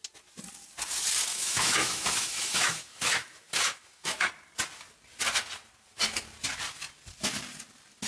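Footsteps crunching on sand and grit over a concrete floor at a walking pace, a little more than one step a second.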